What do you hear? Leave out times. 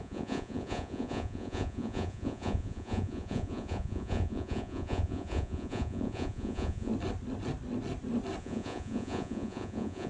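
Small hand rasp filing carved wood, rapid back-and-forth rasping strokes roughing out the tip of a carved tail.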